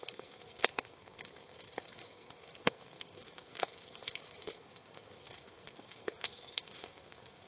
At the end of the day, the snow is melting below a majestic beech tree. Recorder hidden in a hole, into the tree, and abandoned alone.
Very discreet : Long-tailed Tit, Common Wood Pigeon, European Green Woodpecker.
Ottignies-Louvain-la-Neuve, Belgium, 2 February 2019, ~18:00